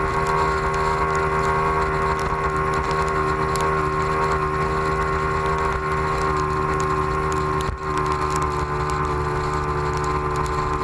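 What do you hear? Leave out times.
Outboard motor of a bass boat running flat out at a steady pitch, with wind rushing over the microphone and a few brief knocks from the hull.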